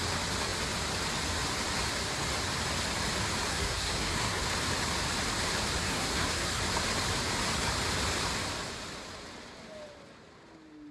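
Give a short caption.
A 3/4 hp variable-speed ECM blower motor spinning a squirrel-cage blower wheel on the bench, with a steady rush of air.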